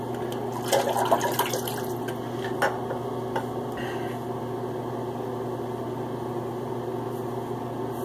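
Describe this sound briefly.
A steady low hum.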